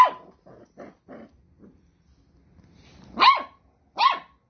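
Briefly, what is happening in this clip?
Dachshund puppy barking.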